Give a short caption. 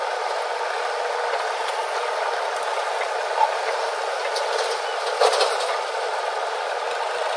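Diesel engine of a JCB 3DX backhoe loader running steadily as the backhoe arm works.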